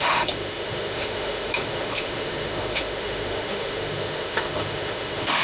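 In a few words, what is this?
electric screwdriver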